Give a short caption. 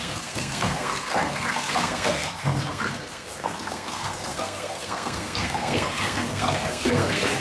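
Water spraying from a handheld shower head and splashing onto a metal front plate held over a bathtub: a steady hiss that rises and falls as the spray moves across the plate.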